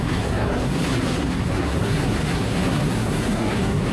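Jet ski engine running at speed, a steady low drone, under heavy wind buffeting on the microphone and rushing water spray.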